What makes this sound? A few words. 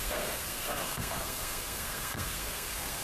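computer mouse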